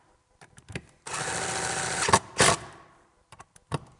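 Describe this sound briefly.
A cordless drill/driver with a socket extension runs stator mounting bolts into an aluminium engine cover in three short bursts of steady motor whirring. Each burst ends with a couple of sharp clicks as the bolt seats.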